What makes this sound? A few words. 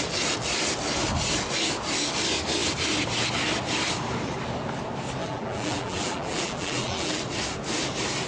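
sponge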